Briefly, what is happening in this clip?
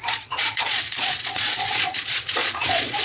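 Coarse salt being mixed by hand with ground spices on a plastic tray.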